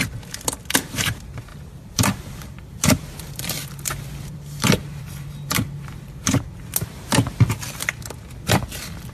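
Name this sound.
slime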